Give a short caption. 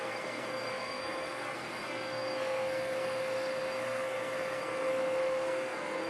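Dyson upright vacuum cleaner switched on.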